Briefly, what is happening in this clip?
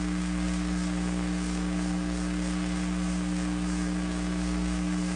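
Steady electrical hum with a light hiss and no other sound: the background noise of a silent archival film transfer.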